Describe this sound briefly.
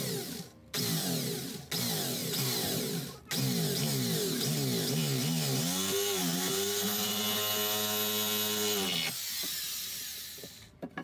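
Corded electric drill with a wood bit boring into a wooden strip, the audio sped up to double speed: the motor whines in a few short trigger bursts.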